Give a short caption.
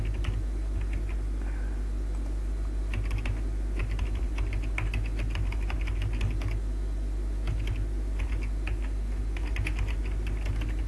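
Typing on a computer keyboard: runs of quick keystrokes in several bursts with short pauses between them, over a steady low hum.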